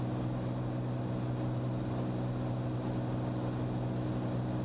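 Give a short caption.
Steady drone of a Cirrus SR22T's turbocharged six-cylinder engine and propeller in cruise, heard inside the cabin.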